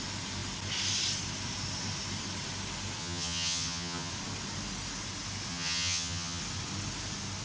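Short hisses of compressed air at a regular beat, four of them about two and a half seconds apart, over a steady machine hum: the pneumatic valves of an automatic glass-bottle screen printer exhausting as the machine cycles.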